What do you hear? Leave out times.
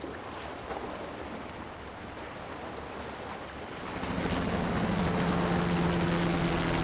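Sea waves washing, with some wind on the microphone.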